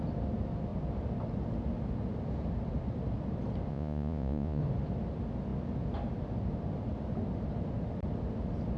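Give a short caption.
Steady low rumble of lecture-room background noise.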